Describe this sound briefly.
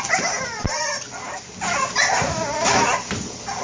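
A litter of Boston terrier puppies yipping and barking, many short high yips in quick, irregular runs.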